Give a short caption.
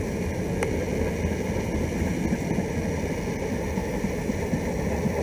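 Container wagons of a freight train rolling past, a steady rumble of wheels on the rails with small irregular knocks.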